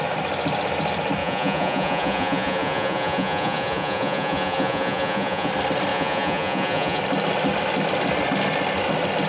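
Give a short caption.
Alfa Alfamatic 103-3 sewing machine running steadily at speed as it sews out a decorative pattern stitch, with a fast, even stitching rhythm.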